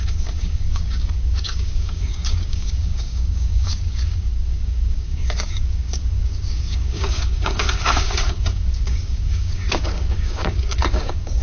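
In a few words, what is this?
puzzle pieces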